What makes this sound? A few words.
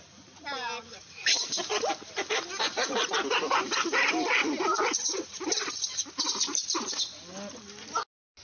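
monkey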